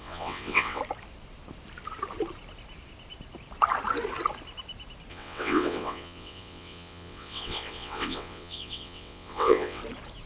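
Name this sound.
water splashing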